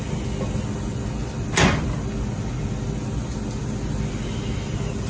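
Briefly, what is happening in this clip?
Lion's mane mushroom pieces frying in butter and oil in a nonstick skillet, with a low, steady sizzle.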